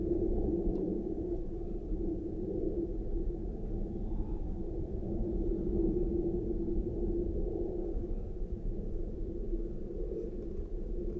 Sounds of the Night, Malvern Hills, Worcestershire, UK - Night
Natural, man-made and mysterious sounds from an overnight recording on the Malvern Hills.
MixPre 3 with 2 x Sennheiser MKH 8020s
England, United Kingdom, 9 March 2019